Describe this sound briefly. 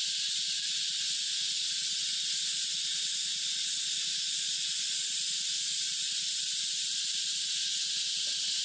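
Cicada chorus: a steady, high-pitched hiss that holds unchanged throughout.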